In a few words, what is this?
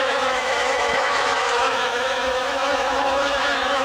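fly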